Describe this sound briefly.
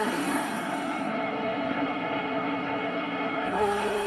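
Train horn sounding in long, steady blasts over the running noise of a train.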